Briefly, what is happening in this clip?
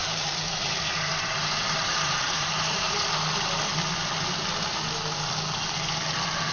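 Jalebi batter sizzling as it is piped in spirals into hot vegetable oil in a kadai.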